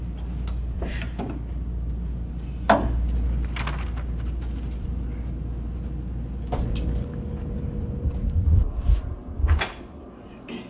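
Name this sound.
knocks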